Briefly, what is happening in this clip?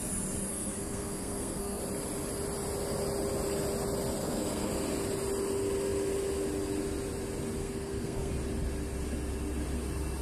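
Deutsche Bahn Intercity coaches rolling slowly past a platform.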